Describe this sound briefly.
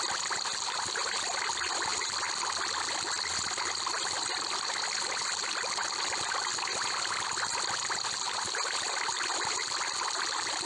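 Aquarium water trickling and bubbling steadily, with a fine crackle of small bubbles.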